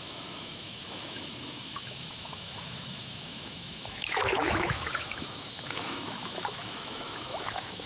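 A person wading through swamp water: a burst of splashing and sloshing about halfway through, followed by a few smaller splashes, over a steady faint high hiss.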